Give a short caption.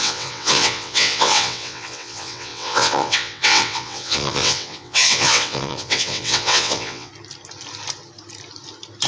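A metal spoon stirring and turning meat in a stainless steel pot, with irregular clinks and scrapes against the pot, some in quick clusters.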